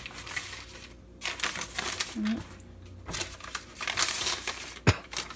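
Crisp, oven-dried sheets of annatto-dyed paper being handled, crinkling and rustling in several bursts. A sharp knock comes about four and a half seconds in.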